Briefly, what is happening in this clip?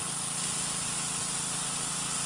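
Troy-Bilt 2200 psi gas pressure washer running steadily, its high-pressure water jet from an oscillating tip hissing against concrete.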